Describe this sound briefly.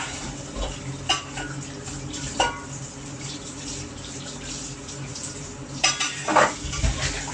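Irregular clinks and knocks of pots and kitchenware over a steady low hum, with a faint watery sound in the background.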